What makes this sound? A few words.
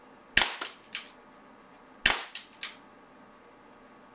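pellet pistol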